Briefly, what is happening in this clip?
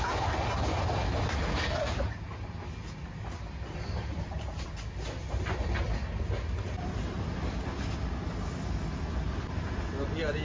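Steady low rumble of a moving passenger train heard from inside the coach, with a few light clicks.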